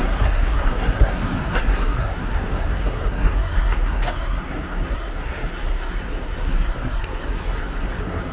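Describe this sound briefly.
City street traffic.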